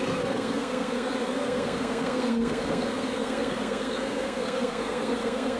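Honeybee colony buzzing steadily around an opened hive, an even hum, with one brief louder note about two and a half seconds in.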